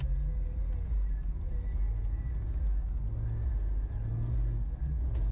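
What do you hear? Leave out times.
Jeep Cherokee XJ engine and road noise heard from inside the cab while driving on snowy streets: a steady low rumble with the engine note rising and falling repeatedly as it accelerates and shifts, and a few sharp clicks.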